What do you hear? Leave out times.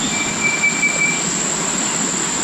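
Forest ambience: a steady high-pitched insect drone.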